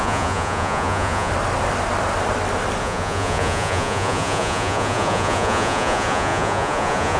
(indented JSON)
{
  "title": "S Gilbert St, Iowa City, IA, USA - Iowa City Street",
  "date": "2022-01-23 21:15:00",
  "description": "Recorded on top of the railroad track above S. Gilbert St. Recorded on H5N Zoom",
  "latitude": "41.65",
  "longitude": "-91.53",
  "altitude": "200",
  "timezone": "America/Chicago"
}